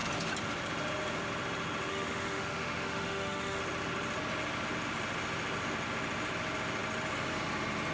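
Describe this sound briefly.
Backhoe loader's diesel engine running steadily as the machine drives over soft ground.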